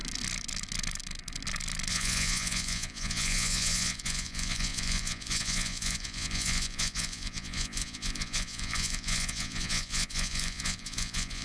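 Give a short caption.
Steady rumble and constant small rattles from a camera riding on a moving bicycle along a paved cycle path: road vibration, tyre noise and wind on the microphone.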